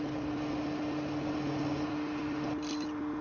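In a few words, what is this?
motor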